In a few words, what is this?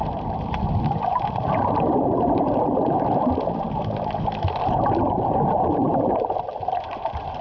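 underwater water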